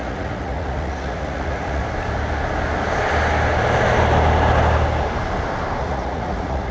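Steady wind and street-traffic noise picked up by a bicycle-mounted camera while riding, with a low rumble that swells louder about three to five seconds in and then fades.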